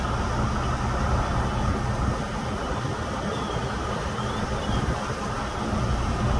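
Fire engine's diesel engine running steadily close by, a continuous deep drone with a steady hiss above it.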